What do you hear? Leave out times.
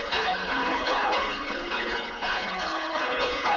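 A peal of church bells ringing, many bells struck one after another in a rapid, steady sequence with their tones overlapping.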